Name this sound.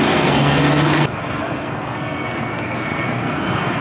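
fire engine siren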